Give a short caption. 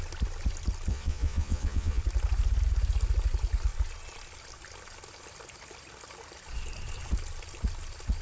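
Male ruffed grouse drumming.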